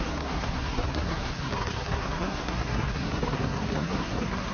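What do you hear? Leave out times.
Heavy rain pouring onto paving, grass and standing water: a loud, steady hiss of rain.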